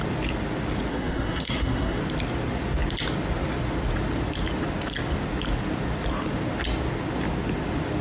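A person eating from a plastic tub with wooden chopsticks: quiet chewing, with about eight irregular sharp clicks from the chopsticks and mouth.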